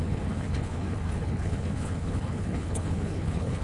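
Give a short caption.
Steady engine hum and road noise inside a moving truck's cab.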